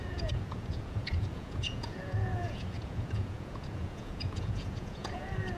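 A tennis rally on a hard court: sharp pops of the ball off rackets and the court, and three short, high shoe squeaks that slide down in pitch as the near player runs and plants his feet, over a low rumble.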